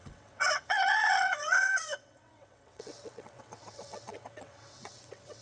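A rooster crows once, loudly, for about a second and a half, the call dropping at its end. After it come quieter scattered clucks and pecking ticks from hens feeding on tomato scraps.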